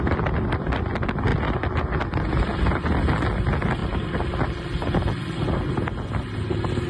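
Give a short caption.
Ford Mustang GT's 5.0 V8 exhaust running loud under acceleration.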